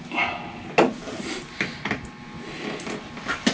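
Handling noises at the pulley end of a Westerbeke marine generator: a soft rustle, then a few short, sharp knocks and clunks as parts are moved by hand.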